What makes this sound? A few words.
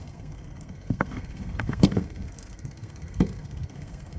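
fishing net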